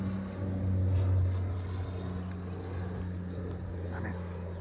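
A steady low motor-like hum with a deeper and a higher tone, louder in the first second and a half, over a faint hiss.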